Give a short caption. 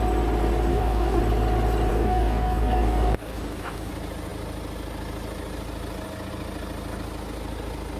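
Farm tractor's diesel engine running steadily, pulling a plough.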